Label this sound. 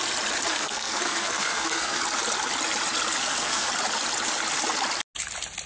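stream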